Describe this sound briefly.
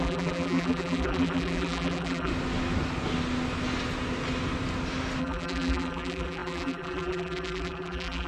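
Volvo EC235EL excavator's diesel engine running steadily under work, heard from the cab.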